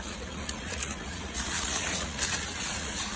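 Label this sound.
plastic bags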